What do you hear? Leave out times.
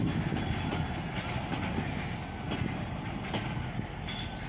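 Freight wagons' steel wheels clicking over rail joints in a steady clickety-clack as the train rolls past.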